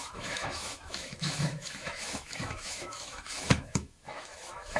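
Hands kneading oiled bread dough in a wide glazed earthenware bowl: the dough rubbing and pressing against the clay, with a few sharper knocks about three seconds in and near the end.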